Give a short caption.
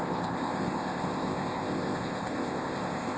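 Steady cabin air-conditioning noise with a low hum, heard inside a parked Boeing 757's cabin before pushback.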